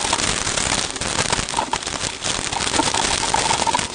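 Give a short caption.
Origami paper rustling and crinkling as hands slide the tip of one paper module into the pocket of another, with many small crackles and clicks throughout.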